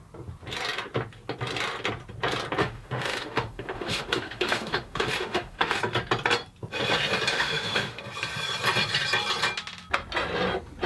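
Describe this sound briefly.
Ratcheting wrench clicking in quick runs as the carriage bolts holding a Granberg Alaskan chainsaw mill's aluminium rails are loosened and tightened, with metal scraping and knocking as the rails are slid and handled.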